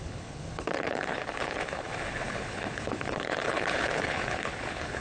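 Tree leaves and twigs rustling and cracking as a hybrid macaque climbs through the branches. There is a sharp crack about half a second in, then a short rustle, and a louder crack just past the middle followed by a longer spell of rustling.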